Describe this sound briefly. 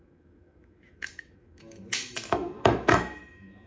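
Small plastic nail tips clicking and knocking as they are handled on a desk.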